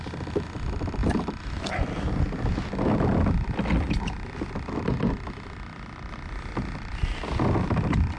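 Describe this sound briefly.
Hollow knocks, clicks and rubbing of fishing gear against a plastic kayak's hull and deck as a spinning rod is picked up and handled.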